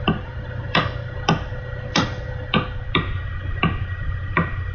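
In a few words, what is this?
clock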